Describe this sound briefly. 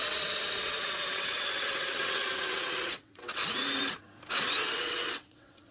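Cordless drill motor running in repeated bursts while it drives the spindle of a small watchmaker's lathe, with a steady high whine.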